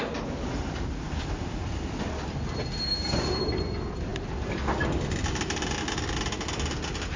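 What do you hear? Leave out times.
Open freight gondola wagons rolling past at close range: a steady rumble of steel wheels on the rails with occasional sharp knocks.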